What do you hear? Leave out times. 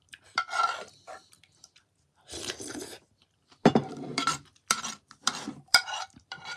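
Close-up eating sounds: chewing kimchi noodles, with a metal spoon clinking and scraping against a frying pan in many short, ringing clicks.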